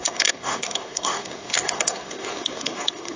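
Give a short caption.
Irregular quick clicks, taps and metallic clinks of a screwdriver and the metal parts of a RAM laptop-tray mount being handled and assembled, at a sped-up pace.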